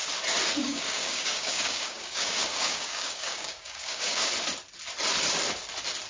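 Plastic mailer bag rustling and crinkling in the hands as it is pulled open, the noise coming and going unevenly.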